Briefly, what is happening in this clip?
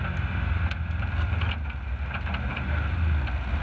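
Racing vehicle's engine running steadily and close, with a heavy low rumble and no clear revving up or down.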